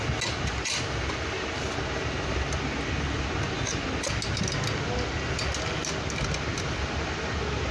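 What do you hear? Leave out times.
Scattered light metal clicks and taps of a chrome tricycle handlebar being fitted into its steering-tube clamp and the clamp bolt being handled, over a steady background hum.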